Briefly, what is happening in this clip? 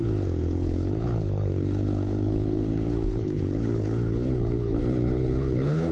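Kawasaki KLX 140L's single-cylinder four-stroke engine being ridden hard off-road, its pitch climbing and falling again and again as the throttle is opened and closed.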